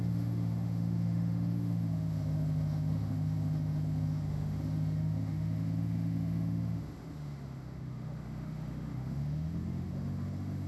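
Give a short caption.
Engine of a wooden river work boat running loudly and steadily.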